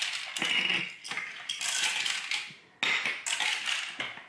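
Small toy pellets rattling and clattering against hard plastic toy truck parts (a toy cement mixer's chute and a toy loader bucket), some spilling onto a wooden floor, in several bursts.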